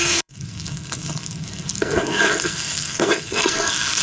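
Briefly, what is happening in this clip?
Vegetables sizzling in hot oil in a kadai while a wooden spatula stirs and scrapes them against the pan.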